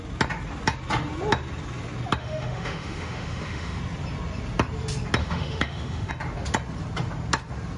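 Butcher's cleaver chopping goat head skin and meat on a wooden stump block: about a dozen sharp, irregular strikes, with a pause of a couple of seconds midway. A steady low hum runs underneath.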